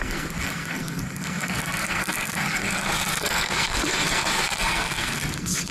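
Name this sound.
water splash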